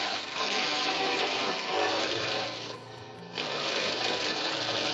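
Grass chopper (chaff cutter) running with Napier grass stalks being fed in, its blades chopping them with a dense, loud chopping noise over the machine's hum. The chopping eases briefly about three seconds in and then resumes.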